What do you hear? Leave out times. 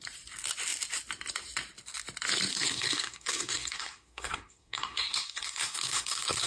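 Velcro-joined plastic toy fruit and vegetables being cut and pulled apart, the velcro halves ripping open with a crackly tearing sound. It comes in several bursts separated by short quiet pauses, with small plastic clicks and taps from the pieces being handled.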